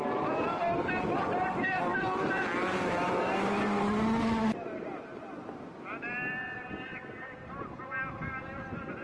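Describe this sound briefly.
Several bilcross race cars' engines revving hard, their pitch rising and falling with throttle and gear changes.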